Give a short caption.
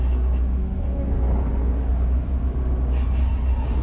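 Skid steer loader engine running steadily, heard from the cab, with scattered knocks and clanks from the loader arms and attachment.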